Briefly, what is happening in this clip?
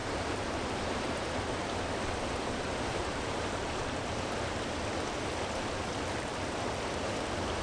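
Mountain stream in the gorge rushing steadily.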